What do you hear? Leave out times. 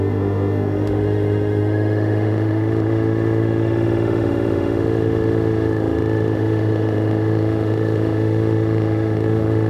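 Bullit Hero 125 motorcycle's 125 cc engine running at a steady cruise while riding.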